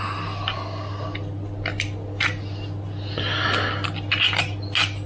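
Light clicks and taps of kitchen handling at a saucepan while eggshell fragments are picked out of the yolks. A few are scattered early on, and they come more often after about four seconds, over a steady low hum.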